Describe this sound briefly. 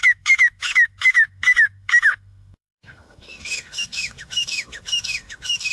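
Grey francolin calling.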